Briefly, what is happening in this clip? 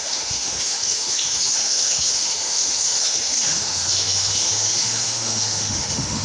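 Heavy rain pouring down in a violent rainstorm, a steady loud hiss.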